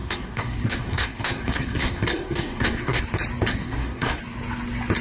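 Pen tip marking on fabric laid on a wooden table: short, irregular clicks and taps, several a second, over a faint steady hum.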